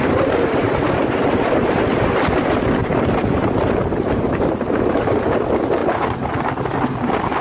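Sea-Doo jet ski's engine running at speed, with water rushing under the hull and wind buffeting the microphone.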